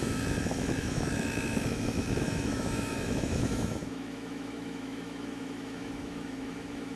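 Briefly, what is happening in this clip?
Hard felt buffing wheel, charged with green honing compound and driven by an old furnace blower motor, polishing the flat back of a steel plane iron.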